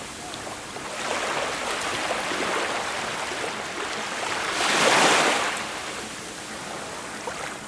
Blvd. Mohamed VI, Tanger, Morocco - الشاطئ البلدي (Plage municipale)
People enjoy walking and gathering in the evening along the beach, الشاطئ البلدي (Plage municipale)
(Zoom H5)
Tanger-Tétouan-Al Hoceima ⵟⴰⵏⵊ-ⵟⵉⵜⴰⵡⵉⵏ-ⵍⵃⵓⵙⵉⵎⴰ طنجة-تطوان-الحسيمة, Maroc, January 2020